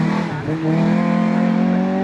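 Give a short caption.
Renault Clio race car engine at full load on a hill climb.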